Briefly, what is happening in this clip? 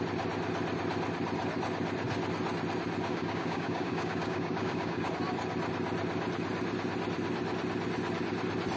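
An engine running steadily at idle with a fast, even chug that does not change.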